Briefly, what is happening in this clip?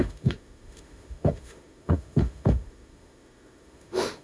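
Footsteps of work boots climbing stone steps and stepping onto a wooden porch deck.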